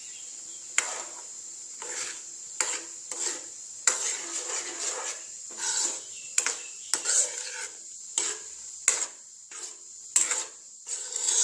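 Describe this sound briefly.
Steel ladle stirring boiled lentil dal in a non-stick pan on the stove.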